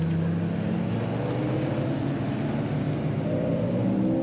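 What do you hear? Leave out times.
Sports-car engines revving hard as cars pull away one after another, each engine's pitch climbing through a run of upshifts.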